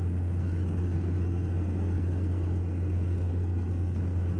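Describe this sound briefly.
Cabin noise in a McDonnell Douglas MD-88 near its rear-mounted Pratt & Whitney JT8D turbofans during descent: a steady, loud low drone with airflow hiss over it.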